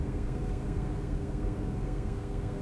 Lądowisko przy USK we Wrocławiu, Borowska, Wrocław, Polska - Covid-19 Pandemia
Uniwersytecki Szpital Kliniczny im. Jana Mikulicza-Radeckiego we Wrocławiu
12 April, ~15:00